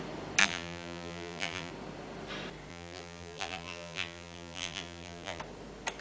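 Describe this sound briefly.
Typing on a computer keyboard.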